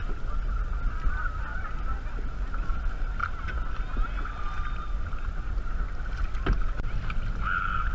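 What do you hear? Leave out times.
Kayak paddle strokes dipping and splashing in the water, with wind rumbling on the camera microphone and a thin steady hum throughout.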